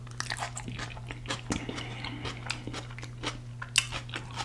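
Close-miked chewing of a mouthful of onion-wrapped cheeseburger (grilled onion, beef patty, melted cheese): a run of small mouth clicks and smacks, with a sharper click about four seconds in. A faint steady low hum sits underneath.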